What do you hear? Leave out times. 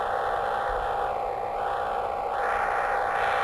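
Radio receiver static.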